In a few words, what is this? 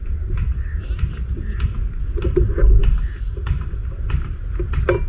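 air rifle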